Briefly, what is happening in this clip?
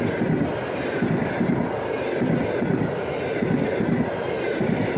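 Passenger coaches rolling past close by at speed, their wheels clattering over the rail joints in a steady, rhythmic clickety-clack with a rushing rolling noise.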